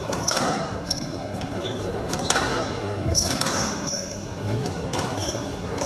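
Squash rally: the ball cracking off rackets and the court walls about once a second, with players' shoes squeaking sharply on the court floor in between.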